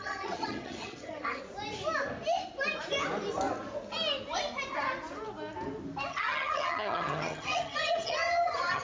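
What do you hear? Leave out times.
Many children's voices chattering and calling out at once.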